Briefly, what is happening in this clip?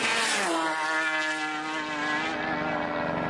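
Racing motorcycles passing at high speed.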